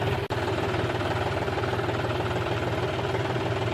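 John Deere tractor's diesel engine running steadily, with a brief break about half a second in.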